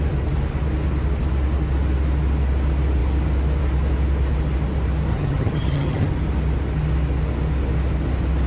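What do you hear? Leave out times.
Steady low drone of a moving road vehicle: engine and road noise, unbroken throughout.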